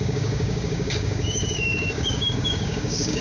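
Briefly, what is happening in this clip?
A vehicle engine idling steadily close by, a low rumble with a fast even pulse.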